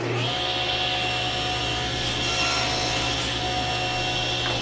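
Table saw switched on and running with a steady hum and high blade whine while it takes a hair-thin trim cut off a small wooden piece held in a sled jig. The motor is switched off near the end, and the pitch begins to fall as the blade winds down.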